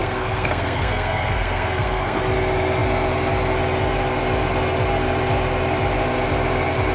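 Milling machine running steadily, a carbide end mill cutting into a block of D6 tool steel, with mist coolant spraying onto the cut.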